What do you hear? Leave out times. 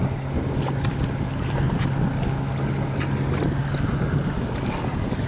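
Outboard motor running over choppy sea.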